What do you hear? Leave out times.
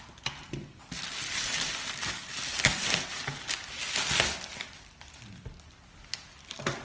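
Plastic bubble wrap crinkling and rustling as it is pulled off a box by hand, with sharp crackles.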